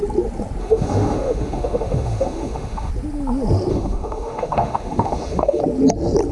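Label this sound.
underwater bubbles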